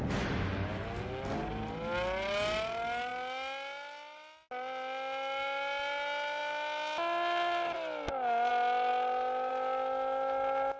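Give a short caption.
BMW E60 M5's V10 through a Fi Exhaust valved system with the valves open, accelerating hard: the engine note climbs steadily in pitch.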